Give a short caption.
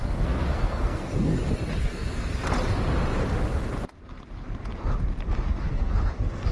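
Wind buffeting a helmet-mounted GoPro's microphone as a mountain bike rides fast down a dirt jump trail, with tyre noise and rattles and knocks from the bike.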